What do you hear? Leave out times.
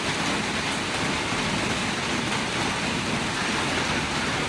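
Steady rain, an even hiss that goes on without a break.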